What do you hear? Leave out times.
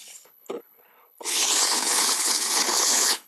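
Close-miked eating of spicy ramen.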